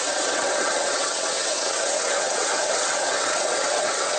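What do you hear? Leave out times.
A metal ladle scraping and stirring diced ingredients frying in a wok over a gas wok burner, with a steady rush and sizzle throughout.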